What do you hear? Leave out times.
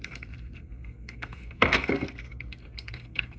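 Crinkling and rustling of a small plastic packet of baking soda being opened and handled, with scattered light clicks and taps.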